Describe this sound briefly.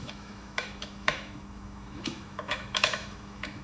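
Scattered small metallic clicks and ticks of a rifle scope mount being seated and its claws wound in by hand, over a faint, steady low hum.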